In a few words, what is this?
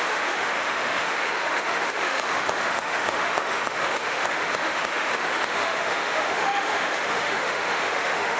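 applause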